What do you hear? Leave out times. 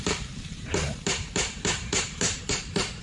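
Birds singing.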